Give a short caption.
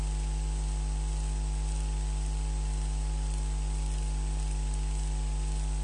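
Steady low electrical mains hum with a buzzy overtone, under constant hiss, unchanging throughout. It is the noise floor of an analog transfer of a silent film, with no soundtrack of its own.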